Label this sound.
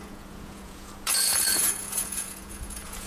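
ambience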